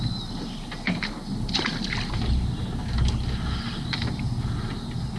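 Wire-mesh crawfish trap rattling and clicking as it is handled, several sharp clicks about a second in, over a steady low rumble.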